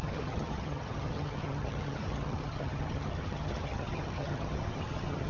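Low, steady rumble of the Great Lakes ore freighter Arthur M. Anderson as its stern passes close by, with wind buffeting the microphone near the end.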